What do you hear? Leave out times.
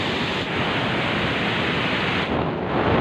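Loud, steady rushing roar of wind on the microphone and fast-flowing floodwater.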